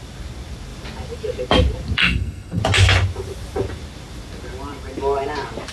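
Pool shot on a home table: the cue tip strikes the cue ball about one and a half seconds in, a sharp ball-on-ball click follows, and a heavier knock with a low thud comes under a second later as the 2 ball drops into a pocket, followed by a lighter click.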